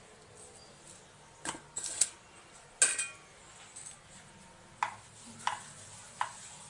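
Scattered clinks and knocks of a stainless steel bowl and kitchen things on a counter. One rings briefly about two and a half seconds in, and three light knocks follow near the end.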